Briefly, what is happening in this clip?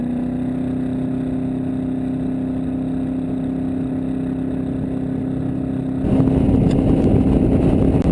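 V8 speedboat engine running at speed, a steady drone with water rushing past the hull.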